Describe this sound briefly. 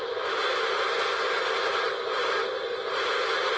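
Steam hiss from the ESU LokSound 5 XL sound decoder of an LGB model of an HSB Neubaulok 2-10-2 tank steam locomotive, played through the model's loudspeaker while it stands still. It is a steady hiss that eases off for moments a few times.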